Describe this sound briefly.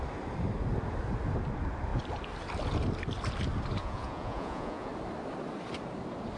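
Sea surf washing over rocks, with wind buffeting the microphone.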